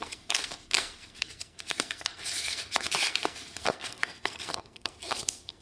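Crinkling and rustling of plastic as polymer banknotes are handled and slid into a clear plastic zip-pouch envelope, with many small clicks and taps.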